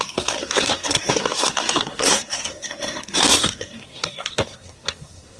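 Gift wrapping crinkling and rustling as a wrapped present is handled and opened by hand. There is a dense run of crackles for the first three and a half seconds, then only a few scattered clicks.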